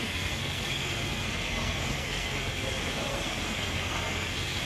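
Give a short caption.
Steady low mechanical hum under a constant hiss, with no change from start to end.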